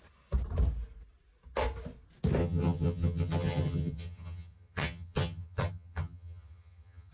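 Thumps and knocks as an Oreck Orbiter floor machine, switched off, is tipped onto its back and its pad driver and brush are handled, with a longer scraping rustle in the middle and then four sharp knocks in quick succession.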